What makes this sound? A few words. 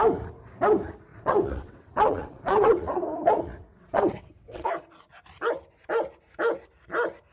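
dog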